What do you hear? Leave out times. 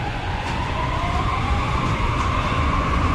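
Metro train pulling out of an underground station, growing louder as it gathers speed.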